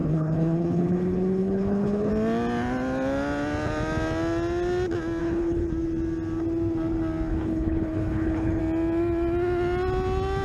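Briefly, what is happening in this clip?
Kawasaki ZX-10R inline-four engine heard onboard at racing speed, with a constant wind rush.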